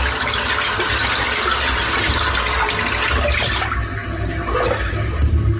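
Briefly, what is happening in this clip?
A few soft clicks and taps.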